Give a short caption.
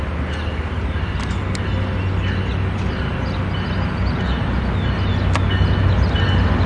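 Diesel-hauled train approaching over a grade crossing.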